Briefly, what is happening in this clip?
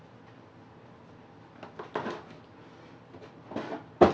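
Irregular knocks and clunks of a paint-covered painting board being tilted and set back down on its supports.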